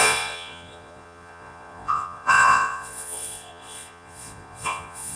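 Kitchenware clinking against a stainless steel mixing bowl while flour dough is mixed by hand in it. There are two sharp clinks that ring on briefly, about a third of half a second in and about two seconds in, and a few lighter taps near the end.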